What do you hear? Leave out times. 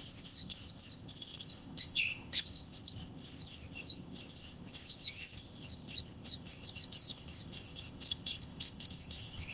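White-eye (pleci) twittering in the rapid, rough 'ngeriwik' chatter: dense runs of short, high chirps, many falling in pitch.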